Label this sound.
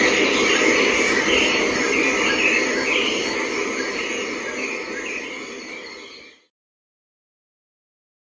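insect chorus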